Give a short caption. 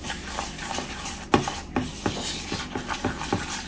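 Wooden spoon stirring and scraping a stiff, crumbly mix of powdered sugar, cocoa, peanut butter and canned milk in a plastic bowl, with a few light knocks of the spoon against the bowl.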